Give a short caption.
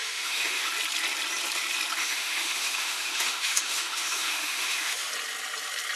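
Stream of water pouring steadily into a bamboo basket of small fish and splashing over them as hands rub the fish clean.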